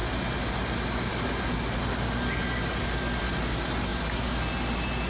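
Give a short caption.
Steady low rumble of ventilation fans.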